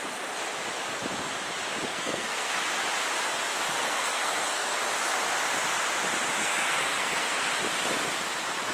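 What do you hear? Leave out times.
Steady rush of ocean surf mixed with wind on the microphone, swelling and easing slightly.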